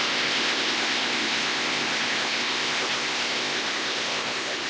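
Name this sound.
ambient noise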